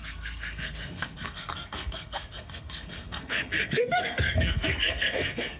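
Human laughter, a quick run of laughs that gets louder about halfway through.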